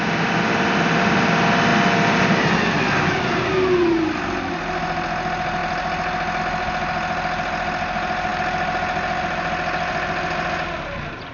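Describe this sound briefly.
Caterpillar D4G crawler dozer's diesel engine running under way, with recurring high squeals from the steel tracks.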